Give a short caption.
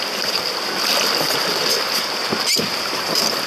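Water lapping against plastic sea kayaks rafted side by side, with a few short sharp knocks as the hulls and gear bump together.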